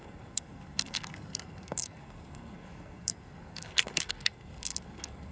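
Pearls clicking against each other and against the shell as fingers pick them out of a pearl mussel and gather them in a palm: a scatter of short sharp clicks, with a quick rattle of them near the end.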